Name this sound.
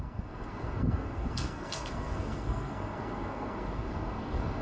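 air rifle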